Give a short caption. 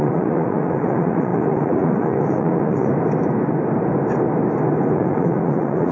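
Steady rushing cabin noise of a jet airliner in cruise flight, engine and airflow heard from inside the cabin.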